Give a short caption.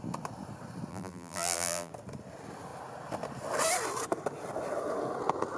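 Skateboard wheels rolling on a concrete path with scattered sharp clicks.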